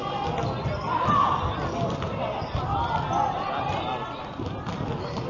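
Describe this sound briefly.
Indoor volleyball rally: the ball is struck again and again in sharp knocks, mixed with players calling out and voices around the court.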